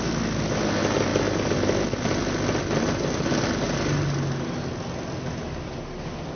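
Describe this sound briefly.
Bus engine running under load, heard from inside the bus.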